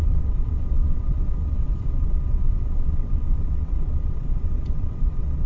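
Steady low rumble of a car heard from inside its cabin as it rolls slowly.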